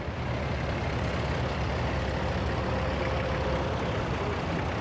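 Vintage tractor engine running steadily as the tractor drives slowly past.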